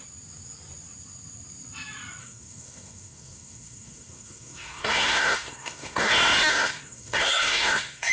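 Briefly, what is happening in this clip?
Wild rooster calling.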